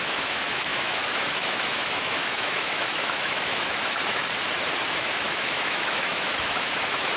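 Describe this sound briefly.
Heavy rain falling, a steady even hiss with a few sharp drop ticks, over the running water of a shallow creek.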